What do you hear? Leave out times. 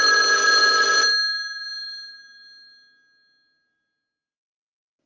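Rotary telephone dial being turned and whirring back digit after digit as a number is dialed.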